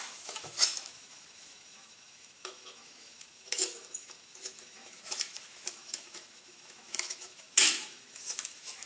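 Sharp plastic-and-metal clicks and knocks as a 120 film spool with 616 spool adapters is pressed into the film chamber of an old Kodak folding camera, with handling of the camera body and back. The loudest clicks come at the start, about three and a half seconds in and about seven and a half seconds in.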